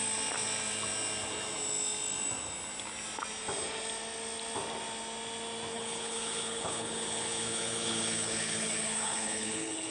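HK450 electric RC helicopter in flight: the steady whine of its brushless motor and rotor blades, pitch shifting a little as it flies. A short sharp click about three and a half seconds in.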